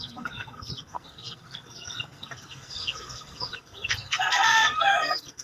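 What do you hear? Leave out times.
Chickens: roosters crowing several times at intervals, with hens clucking, over faint high bird chirps and a couple of short knocks.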